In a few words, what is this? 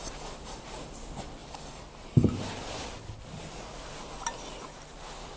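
handling noise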